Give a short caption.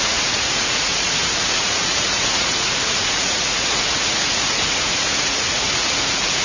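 Loud, steady static hiss like white noise, even and unchanging throughout, heaviest in the high range.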